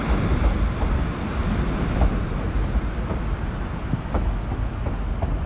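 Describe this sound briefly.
Narrow-gauge passenger train in motion, heard from aboard: a steady rumble of wheels running on the rails, with scattered short clicks and knocks.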